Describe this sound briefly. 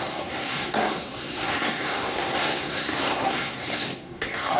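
Steel spoon stirring sugar and water in an aluminium kadai, scraping gritty undissolved sugar around the pan bottom in repeated strokes, with the odd sharp clink of spoon on metal.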